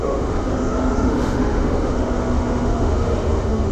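Kawasaki ZX-14R's inline-four engine running at a steady cruise while riding, a constant hum over heavy wind rush, its note easing slightly near the end.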